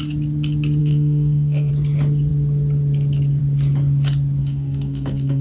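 Irregular light clicks and taps of a metal palette knife working texture paste on a canvas, over a steady low hum.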